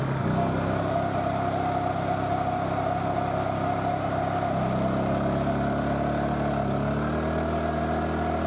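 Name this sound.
generator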